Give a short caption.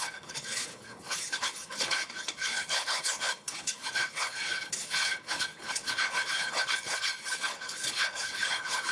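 Wire whisk scraping rapidly and continuously against the bottom of a stainless steel skillet, stirring flour into hot fat and pan drippings to make a roux for gravy.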